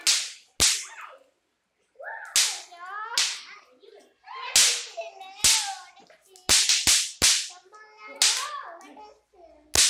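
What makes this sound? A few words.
firecracker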